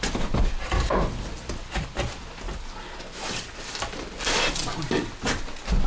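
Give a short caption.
Wooden window frame knocked and shuffled against the log wall.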